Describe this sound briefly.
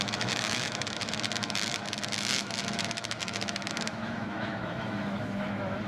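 Racing hydroplane engines running hard as several boats pass across the lake.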